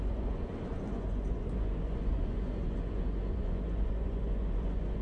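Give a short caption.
Siemens Desiro (DB class 642) diesel multiple unit running at speed, heard from the driver's cab: a steady low diesel-engine drone mixed with the rumble of wheels on the rails.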